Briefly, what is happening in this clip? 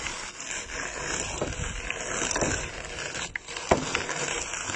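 Hand-cranked drum carder turning, its carding-cloth teeth scratching and brushing through dog undercoat.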